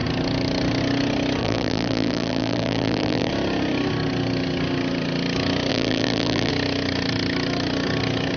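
Motorboat engine running steadily at speed, a constant mechanical drone pushing a long wooden boat upriver.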